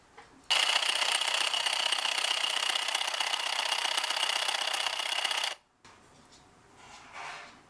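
A recycled 12–18 V printer DC motor driving a 3D-printed plastic reduction gearbox, with a steady whirring whine of motor and meshing gears. It starts about half a second in and stops abruptly about five seconds later.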